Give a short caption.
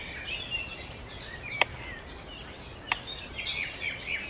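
Small songbirds chirping: many short, high chirps in quick runs that come and go over a quiet outdoor background.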